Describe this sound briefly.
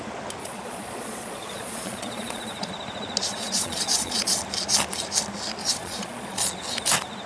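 Ferrocerium rod scraped hard with a striker to throw sparks onto wood-shaving tinder.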